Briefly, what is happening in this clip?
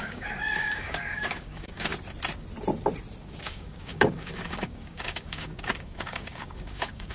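Paper crinkling and rustling in quick, irregular crackles as a small paper flag is folded by hand. Chickens cluck a few times in the background.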